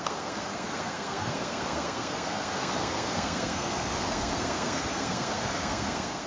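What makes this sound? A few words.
ocean surf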